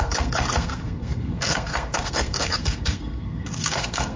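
Crinkling aluminium foil and a rustling dust bag as sawdust is poured from an orbital sander's dust bag into a crumpled foil bowl: quick irregular crackles, densest about two seconds in and again near the end.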